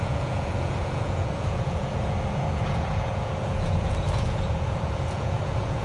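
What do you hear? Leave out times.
Mack dump truck's diesel engine and road noise heard from inside the cab at steady highway speed: a continuous low rumble with a faint, nearly level whine above it.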